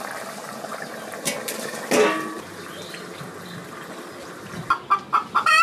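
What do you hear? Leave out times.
Domestic chickens calling: several loud crowing calls spread through.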